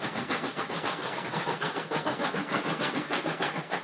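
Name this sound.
steam train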